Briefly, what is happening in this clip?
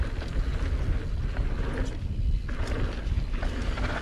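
Wind buffeting an action camera's microphone during a mountain-bike descent, with tyres running over a dirt trail and the bike rattling over bumps in frequent short knocks.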